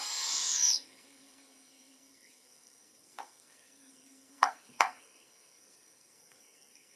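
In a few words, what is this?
owl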